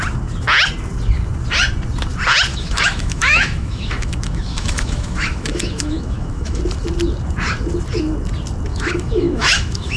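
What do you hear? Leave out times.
Magpies calling: many short, sharp calls.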